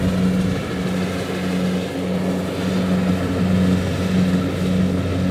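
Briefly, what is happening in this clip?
Kubota DC-70 Plus rice combine harvester running steadily while harvesting.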